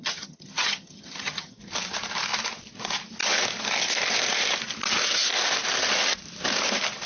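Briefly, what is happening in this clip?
Paper and disposable plastic gloves crinkling as gloved hands fold and tuck white paper sheets around meat in plastic storage boxes. The crinkling comes in bursts with short pauses and many small sharp crackles.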